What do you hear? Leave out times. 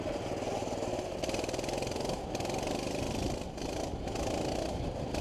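CT200U mini bike's small single-cylinder engine running under way, revving up and down again and again as the throttle is worked, with occasional rattles and knocks from the bike over rough ground.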